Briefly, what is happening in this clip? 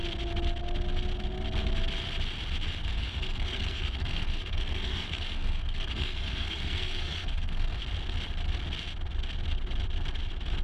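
Mercedes-Benz 300 SL Gullwing's fuel-injected straight-six running on the move, its pitch rising a few times as the car accelerates, heard from a camera mounted outside the car under heavy wind noise on the microphone.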